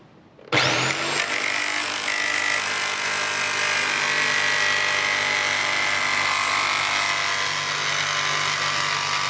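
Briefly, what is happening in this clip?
Scattered knocks and clicks of clamps and workpieces being handled on a wooden bench.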